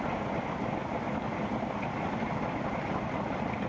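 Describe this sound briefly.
Ilyushin Il-14's Shvetsov ASh-82T radial piston engine running steadily on the ground, its propeller turning, heard close up.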